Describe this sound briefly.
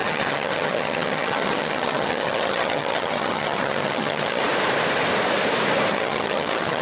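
Sea waves washing, a steady even hiss with no lulls.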